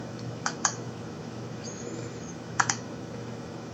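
Two faint double clicks of a computer mouse, about a second in and again near three seconds, over near-silent room tone.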